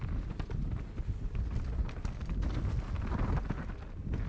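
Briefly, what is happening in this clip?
Mountain bike descending a dirt woodland trail, heard from a helmet-mounted camera: steady wind noise over the microphone with tyre noise on dirt and leaves, and frequent rattling knocks from the bike over bumps.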